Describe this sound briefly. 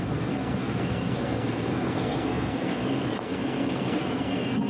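Chicken pieces sizzling steadily in a hot iron kadai as they fry with sauce.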